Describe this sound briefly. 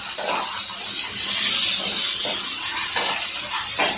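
Peanuts, green chillies and garlic frying in oil in a kadhai, stirred with a wooden spatula: a steady sizzle with short, irregular scrapes and knocks of the spatula against the pan.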